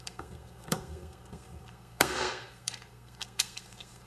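A paintless dent repair mini lifter pulling on a hot-glued tab on a car door: light clicks from the tool, then a sharp pop about two seconds in as the pull lets go, with a short rattling tail.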